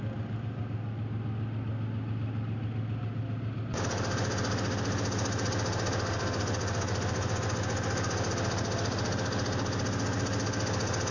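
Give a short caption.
Diesel engine of a Pakistan Railways Hitachi diesel-electric locomotive idling with a steady low hum.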